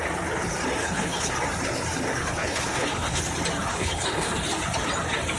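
Tractor engine running steadily under load in second gear, heard from inside the cab, while it pulls a square baler that is picking up hay, the baler's working noise mixed in.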